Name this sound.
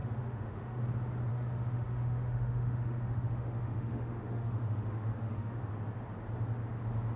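diesel locomotive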